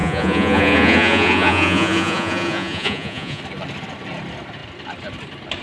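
A motor vehicle passing close by: engine and tyre noise swell to a peak about a second in, then fade away over the next few seconds.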